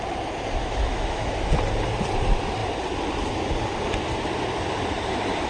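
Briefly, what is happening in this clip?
Steady rush of river water running over a shallow rocky riffle, over a fluctuating low rumble.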